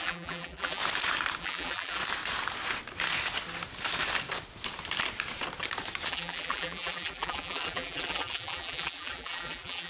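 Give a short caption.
Brown kraft paper bags crinkling and tearing.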